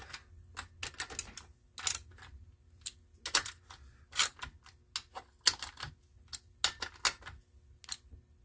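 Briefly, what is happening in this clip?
Socket ratchet clicking in short runs as the head bolts of a small lawnmower engine's aluminum cylinder head are snugged down, with brief pauses between bolts.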